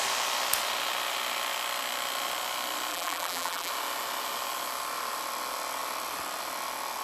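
Mini electric desk fans running together: a steady whir and hiss of small motors and spinning plastic blades, with a single click about half a second in.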